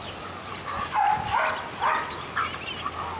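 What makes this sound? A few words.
dog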